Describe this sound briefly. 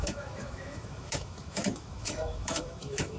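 Light, irregular clicks and taps of a semi-automatic washing machine's drain valve being handled and opened.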